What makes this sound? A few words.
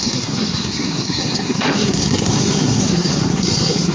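boat engine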